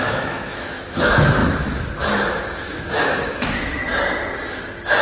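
A man breathing hard and noisily from exertion, a forceful breath about once a second, the loudest about a second in.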